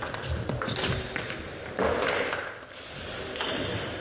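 Table tennis ball clicking off rackets and the table in a fast rally: several sharp ticks in the first two seconds, ending in a louder knock about two seconds in as the point finishes.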